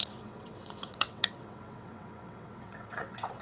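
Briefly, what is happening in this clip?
A plastic drink bottle's cap is twisted open with a few sharp clicks.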